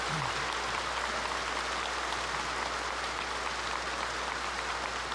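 Large audience applauding steadily, a dense patter of many hands clapping without letting up.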